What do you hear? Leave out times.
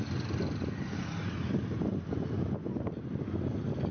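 Steady road-vehicle rumble.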